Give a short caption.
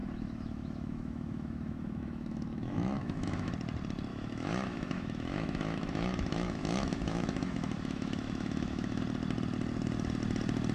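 Engine of a large radio-controlled model airplane idling as the plane taxis in, growing louder as it comes closer.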